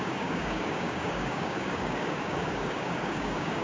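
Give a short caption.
Fast-flowing mountain river rushing over rocks and rapids, a steady wash of water noise.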